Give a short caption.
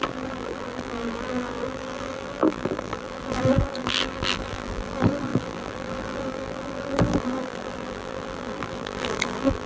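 Honeybees buzzing over an open hive in a steady hum, with scattered sharp knocks and clicks of wooden hive boxes and frames being handled.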